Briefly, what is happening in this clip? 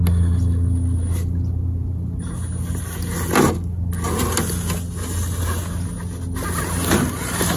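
Element Enduro radio-controlled crawler truck climbing loose dirt: its small electric motor and gears whirring, with tyres scrabbling over the soil.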